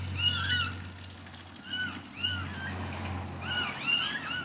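Young kittens mewing in distress, short high cries that rise and fall, about ten in all, some overlapping as more than one kitten calls.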